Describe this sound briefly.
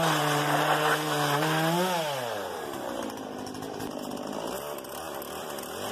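Husqvarna 120 Mark II two-stroke chainsaw cutting through a stack of old wooden boards.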